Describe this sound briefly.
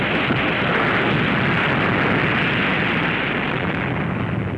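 Explosion sound on the soundtrack of underwater atomic bomb test footage.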